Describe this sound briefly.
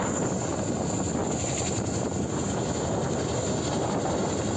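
Boeing Vertol 234 Chinook tandem-rotor helicopter hovering close overhead with a long line slung beneath it. Its twin rotors and turbine engines run loud and steady, swelling louder a few times, with a steady high whine above the rotor noise.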